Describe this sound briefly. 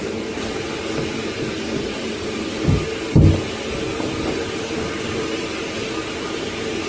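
Water running steadily from a tap during a dog's bath, with a few short thumps.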